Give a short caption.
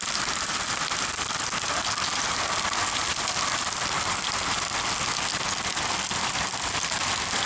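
Wood campfire crackling: irregular sharp pops and snaps over a steady hiss.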